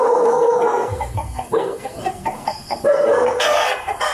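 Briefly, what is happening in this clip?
A rooster crowing.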